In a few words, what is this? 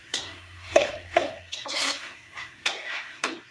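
wok stirring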